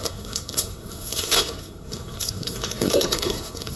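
Plastic mailer bag crinkling and snapping as it is peeled and torn open by hand, with scattered ticks and two sharp snaps about a second and one and a half seconds in.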